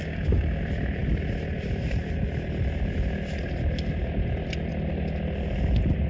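An engine runs steadily with a low hum, and a short high beep sounds near the end, the car's remote-lock chirp as the key fob is pressed.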